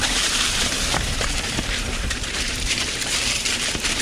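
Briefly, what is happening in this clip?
Mountain bike rolling along a trail covered in dry fallen leaves: continuous crunching and crackling of leaves under the tyres, with many small rattling clicks from the bike and low wind rumble on a helmet-camera microphone.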